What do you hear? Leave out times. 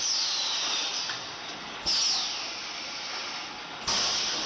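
Machinery running with a steady clatter and hiss.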